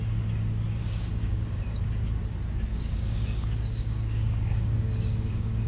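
Outdoor ambience: short high bird chirps repeating every second or so over a steady low hum.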